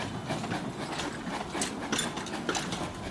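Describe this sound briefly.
Steam locomotive working hard.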